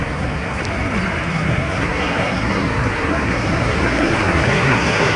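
Road traffic on a busy street: vehicle engines running and passing, a steady rumble that grows a little louder toward the end.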